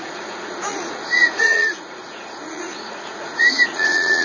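A clear two-note whistle heard twice, about two seconds apart: a short note that rises and falls, then a longer level note a little lower.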